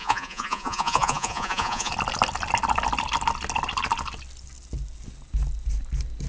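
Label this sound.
brush rinsing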